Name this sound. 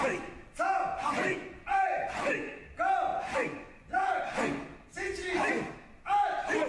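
shouting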